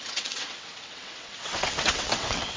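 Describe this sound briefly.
Potatoes being emptied from a jute sack onto a woven grass mat: soft rustling of the sack.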